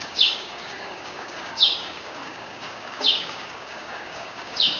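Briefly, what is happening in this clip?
Horse's hooves moving over soft arena footing, faint.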